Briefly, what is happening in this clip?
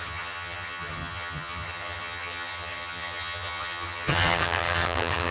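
Canoe paddle strokes through calm water, with splashes and light knocks. These thin out to a few drips and clicks.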